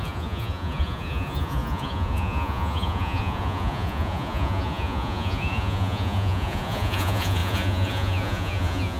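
Steady low motor hum that grows a little louder after the middle, with small birds chirping over it in many short, falling notes.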